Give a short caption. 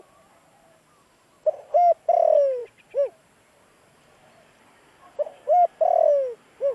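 Spotted dove cooing.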